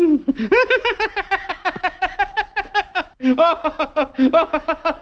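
A man's voice letting out a fast, even string of short yelping, giggle-like syllables, about seven a second, with a brief break about three and a half seconds in.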